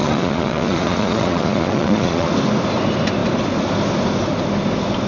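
Volvo semi truck's diesel engine running as the truck rolls slowly, a steady low hum with road and cab noise, heard from inside the cab. A faint click about three seconds in.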